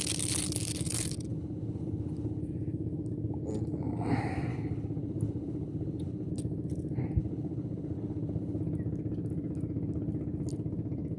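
A released needlefish splashes at the water's surface for over a second. Then a steady low engine-like hum goes on, with a few faint clicks and a brief swish about four seconds in.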